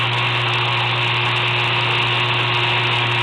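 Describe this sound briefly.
RC swamp buggy's 3900 kV inrunner brushless motor, geared 3.6:1 to a 9x9 propeller, running steadily with a loud humming whine.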